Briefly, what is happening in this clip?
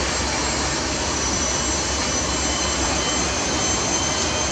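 Dassault Falcon 2000LX business jet's twin Pratt & Whitney Canada PW308C turbofans running at taxi power.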